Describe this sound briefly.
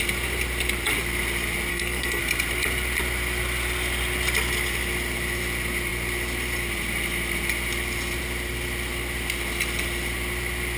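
Kioti 3054 tractor's diesel engine running steadily while the backhoe is worked.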